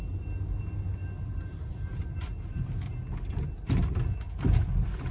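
Car interior: a steady low rumble as the car pulls away from the crossing, with two heavy thumps about four and four and a half seconds in as the tyres roll over the railroad tracks.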